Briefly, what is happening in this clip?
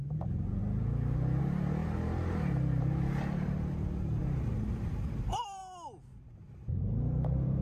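Dodge Charger R/T's 5.7-litre HEMI V8 heard from inside the cabin, accelerating hard, its pitch climbing and dropping back several times as it shifts up through the gears.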